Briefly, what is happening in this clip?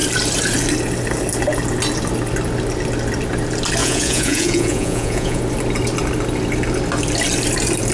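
Chicken broth poured in a series of short pours through a mesh strainer and funnel into a glass mason jar, splashing and trickling as the jar fills, with now and then a light clink.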